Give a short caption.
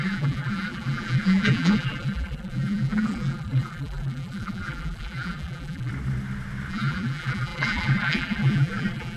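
Ice hockey rink sounds: a steady low hum under skate scraping.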